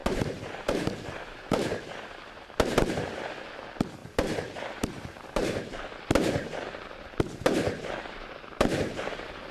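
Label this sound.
firework cake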